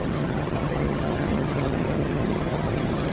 Jaffa St, Jerusalem, Israel - Jaffa St. Jerusalem
Jaffa St. Jerusalem
Tram station
Recoded by Hila Bar-Haim
מחוז ירושלים, ישראל, November 2019